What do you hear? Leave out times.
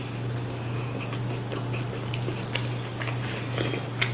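Close-up biting and chewing of a fried chicken sandwich, with many short, scattered mouth clicks and smacks, over a steady low hum.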